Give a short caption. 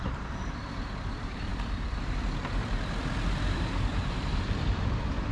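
Town street ambience dominated by passing road traffic.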